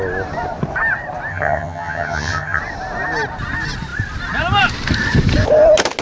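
Snow geese calling, a steady chorus of short, high honks. About six seconds in, a volley of shotgun fire breaks out, several quick shots close together.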